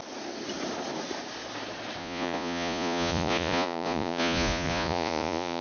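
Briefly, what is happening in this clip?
Snowboard edges sliding and scraping over packed snow, with wind rushing over the phone's microphone; the noise swells and fades as the riders carve and gains speed.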